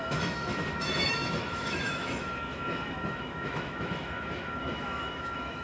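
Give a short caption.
Union Pacific manifest freight train rolling past, its wheels clicking over the rail joints under a steady rumble, with a steady high-pitched tone held over it.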